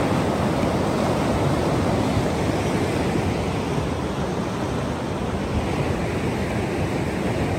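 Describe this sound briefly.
Fast mountain river rushing: a steady noise of flowing water that slowly grows fainter.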